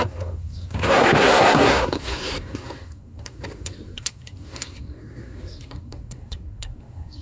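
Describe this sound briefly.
Metal hand tools working on the oil cooler water pipe fittings under a Subaru Tribeca: scattered clicks.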